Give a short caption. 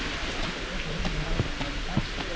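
Outdoor ambience.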